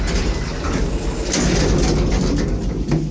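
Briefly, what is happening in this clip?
Doors of a 1980s Končar traction lift banging and rattling.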